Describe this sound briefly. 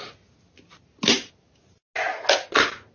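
Crinkling and tearing of snack packaging, mixed with clicks and knocks of clear plastic storage bins and a divided plastic organizer tray being handled and set down.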